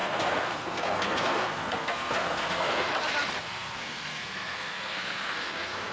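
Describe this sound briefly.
Articulated lorry with a curtain-sided semi-trailer passing close by.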